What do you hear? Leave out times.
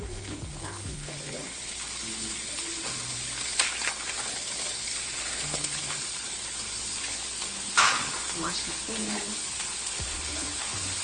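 Raw ground beef sizzling in a hot nonstick frying pan, the sizzle slowly growing louder as the meat heats.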